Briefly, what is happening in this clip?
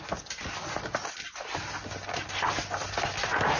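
Toy packaging being opened and handled.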